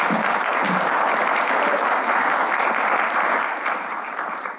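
Audience applauding, the clapping tapering off and dying away near the end.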